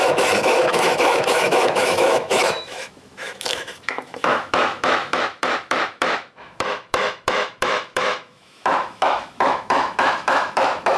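Handsaw cutting through a small block of wood in quick back-and-forth strokes. From about three seconds in, a round wooden mallet strikes a chisel into a board in a steady series of knocks, about two or three a second.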